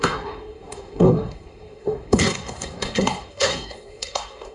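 Handling noise from a corded electric drill and its cord on a workbench: a series of sharp knocks, clatters and rustles as it is moved and set down, the loudest about a second in. The drill is not running.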